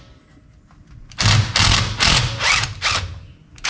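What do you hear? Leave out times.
Cordless impact driver hammering in about seven bursts.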